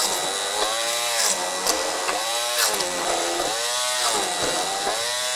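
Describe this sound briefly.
Handheld immersion blender pureeing cooked plantain slices in a pot.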